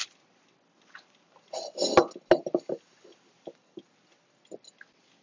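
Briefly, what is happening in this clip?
Hands scooping crumbly crumb topping from a mixing bowl and scattering it over a baking pan: soft crumbly rustles and small clicks.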